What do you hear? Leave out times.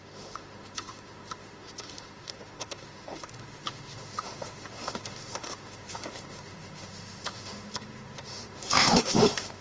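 Wild boar rooting and eating in the dirt.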